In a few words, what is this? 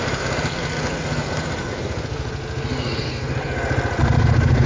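ATV engine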